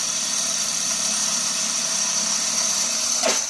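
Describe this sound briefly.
Technics RS-614 cassette deck fast-winding its tape.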